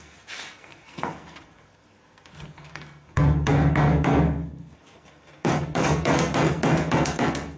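Small hammer tapping small nails into a board, in two quick runs of light blows, about five or six a second: a short run near the middle and a longer one soon after, with a few soft taps before them.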